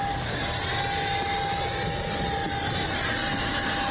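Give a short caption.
Aircraft engine noise, steady and loud: a low rumble under a constant whine.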